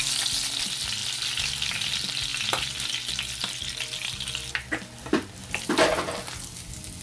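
Whole fish sizzling as it fries in hot oil in a nonstick pan, with a plastic spatula scraping and knocking against the pan as the fish is turned. The sizzle thins out about halfway, and a few sharp clicks and scrapes come near the end.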